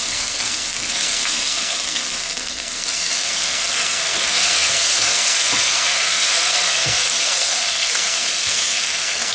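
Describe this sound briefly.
Diced vegetables and tomato paste sizzling hard in a frying pan as a wooden spatula stirs and scrapes through them.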